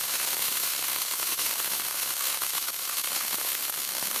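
Ultrasonic jewelry and eyeglass cleaner running, its water-filled tank giving off a steady, fine crackling hiss.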